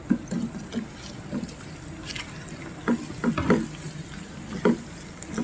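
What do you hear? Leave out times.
Wooden spatula stirring sliced shallots, garlic and spices sautéing in a nonstick pan: a faint steady sizzle with scattered light knocks and scrapes of the spatula against the pan.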